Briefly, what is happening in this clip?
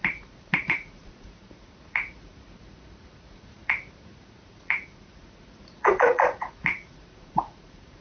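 Samsung Galaxy touch-interaction system sounds from the 'Calm' (Ruhig) sound theme: an irregular series of short, soft tap tones, some lower and some higher in pitch.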